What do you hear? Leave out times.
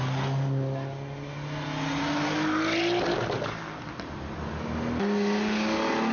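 Modified cars accelerating hard away from a car meet, engine note climbing steadily in pitch.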